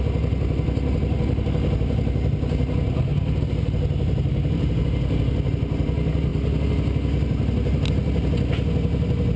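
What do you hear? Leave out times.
Sport motorcycle engine running at low revs as the bike rolls slowly, heard from a mount behind the windscreen, the revs sinking toward idle.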